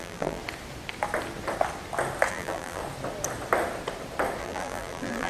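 Table tennis ball clicking off the bats and the table during a serve and rally: a string of sharp ticks at an uneven pace, several a second.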